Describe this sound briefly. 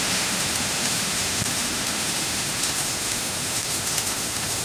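Wet snow falling and dripping: a steady soft hiss with scattered drops ticking on leaves and wet pavement.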